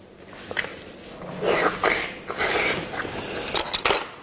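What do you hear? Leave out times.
Close-up eating sounds: biting and chewing glazed roasted chicken legs.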